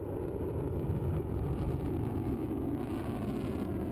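Belgian Air Force F-16 fighter jet flying a display, its jet engine producing a loud, steady low noise with no distinct tone.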